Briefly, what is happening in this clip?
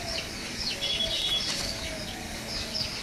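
Birds chirping outdoors.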